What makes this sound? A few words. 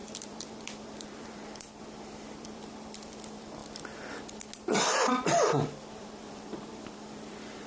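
throat clearing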